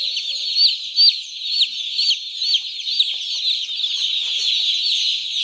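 A flock of day-old chicks peeping without pause: many short, high, overlapping cheeps, some clearly falling in pitch.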